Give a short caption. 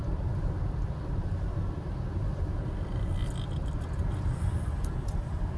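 Steady low road and tyre rumble inside a car's cabin as it cruises at highway speed on a wet road.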